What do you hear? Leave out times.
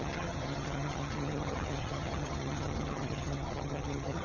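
International Harvester McCormick 55W Electrall baler running steadily while baling hay, driven by an electric motor fed from the tractor's Electrall generator, so the tractor engine runs along with it in a constant mechanical drone and hum.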